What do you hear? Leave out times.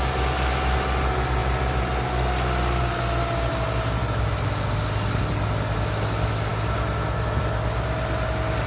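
Diesel engines of a Fiat 480 and a Fiat 640 tractor running hard under heavy load, dragging a loaded sugarcane trolley stuck in mud.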